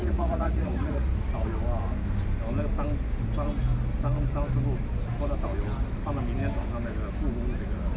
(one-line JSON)
{"title": "100台灣台北市中正區東門里 - Hot noon", "date": "2013-08-18 16:43:00", "description": "Visitors taking a break chat, Sony PCM D50 + Soundman OKM II", "latitude": "25.04", "longitude": "121.52", "altitude": "5", "timezone": "Asia/Taipei"}